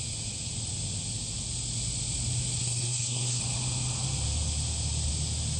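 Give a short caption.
Steady, high-pitched drone of insects calling in the trees, with a low, steady rumble underneath.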